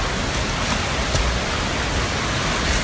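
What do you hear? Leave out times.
Steady rushing noise of fast-flowing floodwater.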